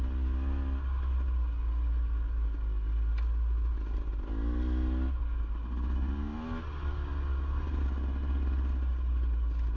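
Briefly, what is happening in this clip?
KTM enduro dirt bike engine running on a trail ride, its pitch rising and falling again and again as the throttle is opened and closed.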